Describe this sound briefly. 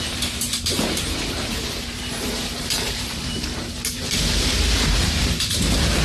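Paint roller on an extension pole rolling wet paint onto a wall: a steady sticky hiss, broken by brief pauses where the stroke turns, with a few faint clicks.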